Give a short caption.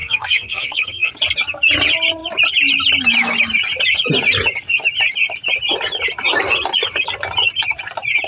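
A flock of 12-day-old broiler chicks peeping together in a dense, unbroken chorus of high chirps.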